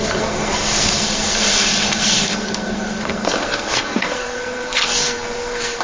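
A few light plastic clicks from the dashboard buttons of a Mercedes-Benz W212 E-Class being pressed, over a faint steady hum inside the car.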